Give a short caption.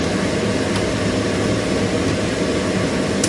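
Steady mechanical hum with a rushing noise, like a running kitchen fan.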